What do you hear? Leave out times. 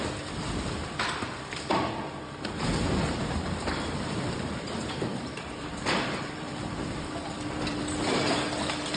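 A garbage truck's load of household trash sliding and falling into a concrete transfer-station pit: a continuous rattling, clattering spill broken by frequent knocks and thuds, including clinks of glass, over a faint low hum.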